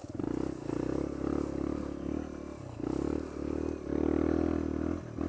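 Sinnis Apache 125 cc motorcycle engine with a D.E.P. aftermarket exhaust, putting at low revs at first and then revving up and down in a series of short throttle surges as the bike is ridden off-road over shingle and sand.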